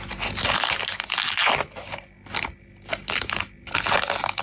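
Panini Adrenalyn XL trading-card booster pack being torn open, its wrapper crinkling and crackling in irregular bursts, loudest in the first two seconds, then a short pause and lighter crinkling.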